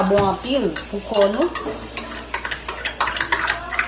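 A metal spoon stirring a drink in a drinking glass, clinking lightly and repeatedly against the glass.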